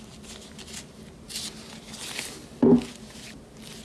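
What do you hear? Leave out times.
A steel pipe wrench being taken apart by hand on a wooden table. Scattered metal clunks and clinks come as the hook jaw and adjusting nut are worked off and the parts are set down.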